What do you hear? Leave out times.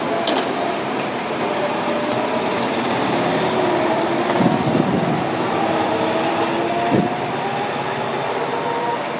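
Several go-kart engines running on the track, their pitch rising and falling as the karts accelerate, brake and pass, with a few short thumps.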